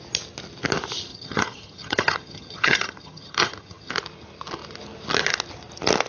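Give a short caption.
Slate pencils being bitten and chewed close to an earphone's inline microphone: a long run of sharp, irregular crunches coming in quick clusters.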